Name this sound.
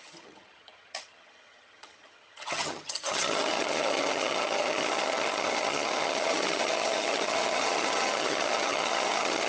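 chainsaw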